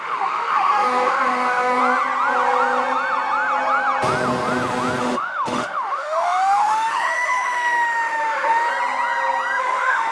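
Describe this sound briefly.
Several fire engine sirens sounding at once from trucks passing in a line.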